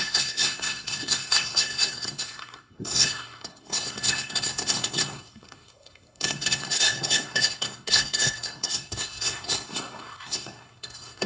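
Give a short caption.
A small metal tool scraping and chipping the rough burr off the edge of a concrete slab: fast gritty scraping with metallic clinks.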